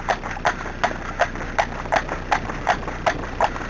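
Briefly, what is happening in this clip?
Friesian horse trotting on a tarmac lane.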